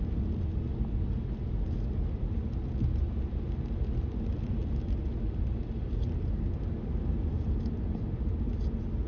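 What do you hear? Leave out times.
Car driving along a wet road, heard from inside the cabin: a steady low rumble of engine and tyres.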